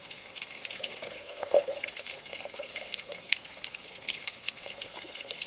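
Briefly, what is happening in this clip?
Water sounds.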